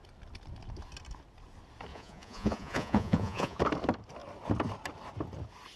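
Wind rumbling on the microphone, then from about halfway a quick run of knocks and thumps as a large flathead is handled and lifted on a lip grip aboard a kayak.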